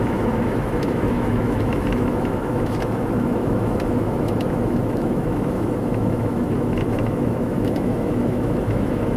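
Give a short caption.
Steady road and engine noise of a car cruising at a constant speed, heard from inside the cabin.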